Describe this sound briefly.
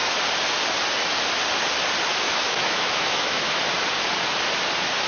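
River rapids rushing over rocks: a loud, steady hiss of whitewater.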